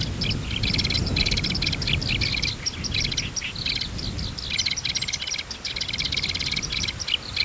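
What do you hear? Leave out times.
Marsh grassbird singing.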